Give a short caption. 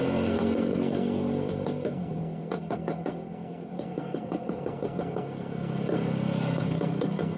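A small hammer striking a thin steel strip on a small anvil in quick runs of sharp, ringing metal taps, shaping the curve of a handmade bicycle crown.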